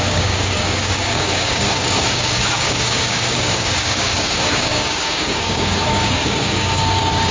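Automatic double-sided sanding and polishing line for hand saw blades running: a steady, loud machine noise with a low hum, and a faint steady whine that grows a little stronger near the end.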